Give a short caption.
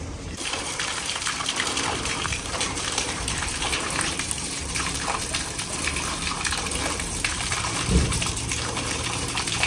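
Running water.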